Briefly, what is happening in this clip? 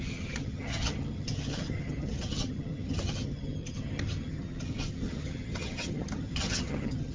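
Wood fire crackling, with irregular sharp snaps and pops over a steady low rumble.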